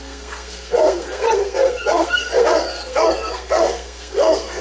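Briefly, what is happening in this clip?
Dogs barking.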